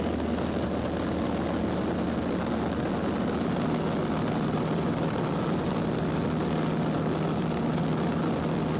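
Cessna 152's four-cylinder Lycoming engine and propeller running steadily in flight, heard from inside the small cabin along with the rush of air over the airframe.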